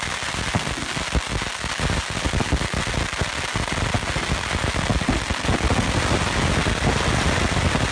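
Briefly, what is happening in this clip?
Long hanging strings of Chinese firecrackers going off in a continuous rapid crackle of sharp bangs.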